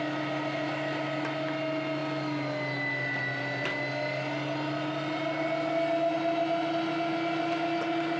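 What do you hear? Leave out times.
LEM #8 electric meat grinder running steadily under load, its auger forcing partly frozen pork through the grinding plate. The pitch sags slightly now and then as the meat loads the motor.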